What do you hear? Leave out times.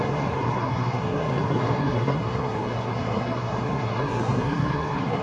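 Heavy diesel engines of a Kalmar container forklift and a semi-truck running steadily.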